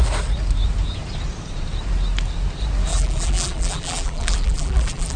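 Hands rubbing and pressing over the scaly skin of a split, cleaned fish. A run of short scraping strokes starts about three seconds in, over a steady low rumble.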